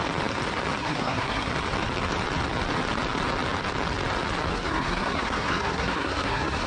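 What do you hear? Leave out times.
Heavy rain falling steadily, a dense even hiss.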